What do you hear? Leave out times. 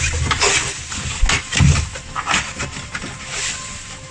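Plastic air filter housing and intake duct of a Mazda MX-5 NA being handled and refitted by hand: scattered clicks and knocks.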